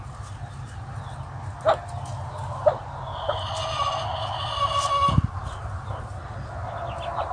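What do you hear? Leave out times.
Week-old Muscovy ducklings peeping faintly.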